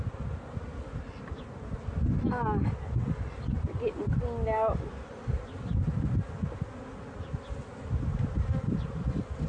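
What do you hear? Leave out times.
Honey bees buzzing around an open hive while frames are handled, a steady hum with low irregular thumps.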